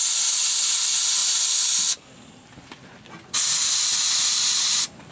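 Air hissing out of a Toyota pickup's tyre through a hose-mounted tyre gauge and deflator at the valve, in two loud bursts of about two seconds each that start and stop abruptly: the tyre is being let down to a lower pressure for driving on dirt and sand.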